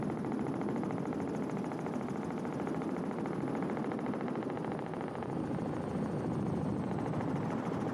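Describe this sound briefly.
Helicopter engine and rotor drone heard from aboard the helicopter, loud and steady.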